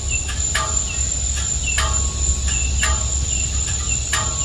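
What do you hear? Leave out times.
Insects calling, crickets among them.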